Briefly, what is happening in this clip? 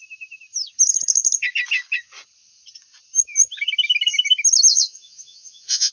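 Brown-chested jungle flycatcher singing.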